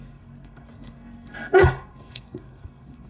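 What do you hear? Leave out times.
Small clicks and taps of pliers and fingers working on a food processor motor's metal parts, with a few louder clattering knocks scattered through.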